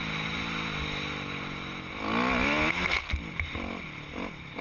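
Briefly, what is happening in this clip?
Yamaha dirt bike engine revving up, holding and easing off.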